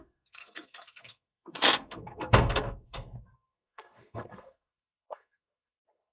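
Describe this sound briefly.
A run of knocks and clunks.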